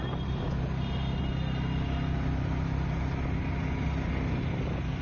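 Steady engine drone and road noise from a moving vehicle in traffic.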